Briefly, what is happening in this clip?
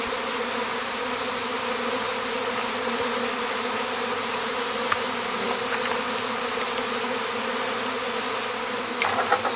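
Honeybees buzzing in a steady hum.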